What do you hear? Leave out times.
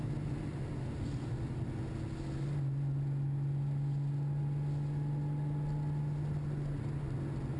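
Citroën Traction Avant 15 Six's straight-six engine under way, its note rising and falling with throttle and gear changes.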